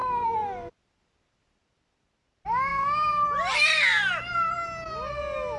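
Two cats caterwauling at each other in a fight standoff. A long, wavering yowl cuts off about a second in, and after a pause another long yowl starts, with a second, higher-pitched cat's cry overlapping it in the middle.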